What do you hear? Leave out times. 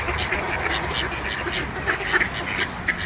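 A flock of mallard ducks quacking: many short calls overlapping one another without a break.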